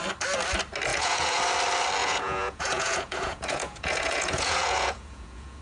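Nakamichi CD-700II car CD player's disc mechanism loading a CD. Clicks and clunks alternate with stretches of motor whirring, one with a short whine, and all of it stops about four and a half seconds in, once the unit has read the disc and shows a track.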